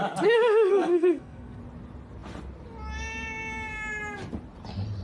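A cat yowling with a wavering pitch for about a second and a half, then after a pause one long, steady meow that drops off at the end.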